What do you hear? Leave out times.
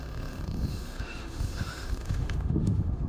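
Fishing reel on a bottom rod being cranked against a heavy pull.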